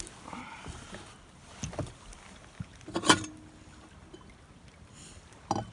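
Light clinks and knocks of a metal pot lid and spoon being handled, the loudest about three seconds in with a short metallic ring. A few more brief ringing clinks come near the end as the lid is set down on the wooden table.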